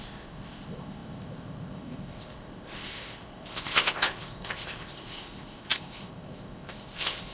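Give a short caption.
Paper pattern pieces and cotton-polyester shirt fabric rustling and sliding on a tabletop as hands smooth the cloth and lay the patterns down.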